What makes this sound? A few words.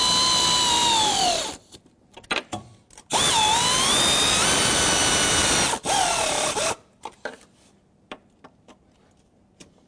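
power tool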